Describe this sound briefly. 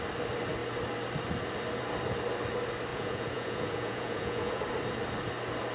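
Milling machine running steadily with its spindle turning a coaxial centring indicator, a constant motor hum and whir with no change, while the workpiece is being centred under the spindle.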